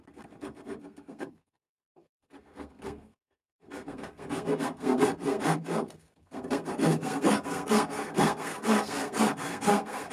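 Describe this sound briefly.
Fine-toothed dovetail saw (18 points per inch) hand-cutting a dovetail tail in birch: light starting strokes.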